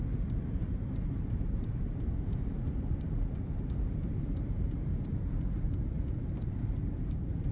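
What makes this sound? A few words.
car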